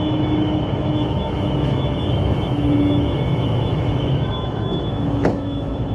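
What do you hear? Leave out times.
Steady rumble and hum of a car ferry's engines and machinery.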